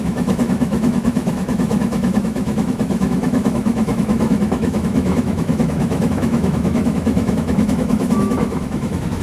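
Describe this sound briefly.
Metre-gauge steam locomotive running steadily at speed, heard from just behind the engine: an even, unbroken mix of exhaust beats, running gear and wheels on the rails.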